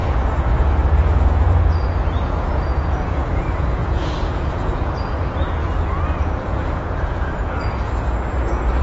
berlin: insulaner - the city, the country & me: in front of wilhelm-foerster-observatory
wind blows through trees, traffic noise in the distance
the city, the country & me: may 10, 2015